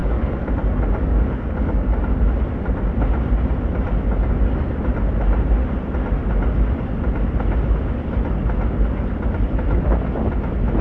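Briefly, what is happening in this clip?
Freight train of tank wagons rolling past at speed: a steady, loud rumble of steel wheels on the rails.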